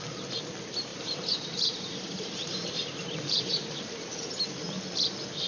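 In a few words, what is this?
bird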